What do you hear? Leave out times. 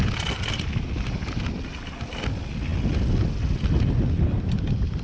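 Wind rushing over the action-camera microphone along with the rumble of a downhill mountain bike's tyres on a dirt and gravel trail, broken by frequent knocks and rattles from the bike over bumps.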